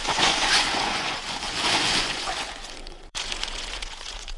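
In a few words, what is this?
plastic bag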